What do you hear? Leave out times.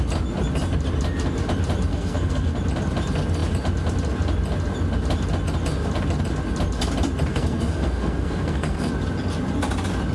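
Container crane's hoist machinery heard from inside the operator's cab: a loud, steady low rumble with constant rattling and clicking and a faint high whine, as the spreader is run down into the ship's hold and back up.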